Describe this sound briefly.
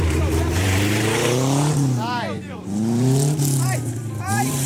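Chevrolet Chevette's four-cylinder engine revving hard, its pitch climbing and falling several times as the rear-drive car struggles for grip and spins its wheels on dry grass.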